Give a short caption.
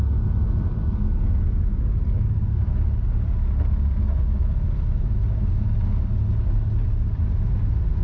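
Passenger ferry's engines running underway, heard inside the cabin: a loud, steady deep rumble with a faint steady whine above it.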